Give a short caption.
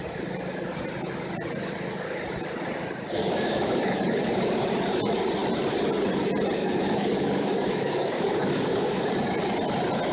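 Coffee-bean sieving machine switched on with a click of its push-button switch.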